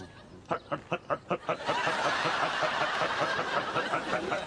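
A man's stifled snickering chuckle, about seven quick pulses in a little over a second, followed by the chatter of a crowd of people.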